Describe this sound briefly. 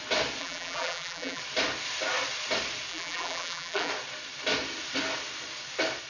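Garlic and mushrooms sizzling in a frying pan while a utensil stirs them, scraping and knocking against the pan in irregular clicks.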